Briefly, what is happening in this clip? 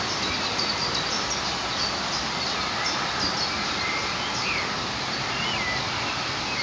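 Small birds chirping over and over in short, high, falling notes over a steady hiss.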